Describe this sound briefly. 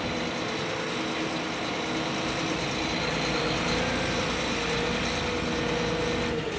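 John Deere 8360RT track tractor's diesel engine running as the rubber-tracked tractor drives over tilled ground, growing gradually louder as it comes closer.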